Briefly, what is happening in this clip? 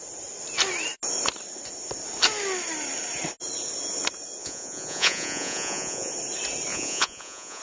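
Steady high-pitched insect chorus.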